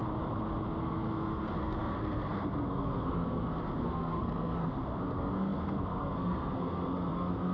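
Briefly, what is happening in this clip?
Jet ski engine running under way over a steady rush of noise.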